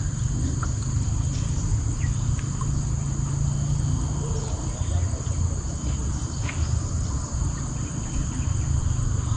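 Insects in the riverbank vegetation droning steadily at one high pitch, over a low, steady rumble.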